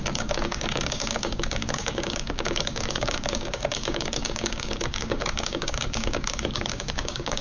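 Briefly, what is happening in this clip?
Realforce 86U keyboard in its stock case being typed on steadily across the letter keys: Topre switches with stock variable-weight rubber domes, unlubed housings and a steel plate.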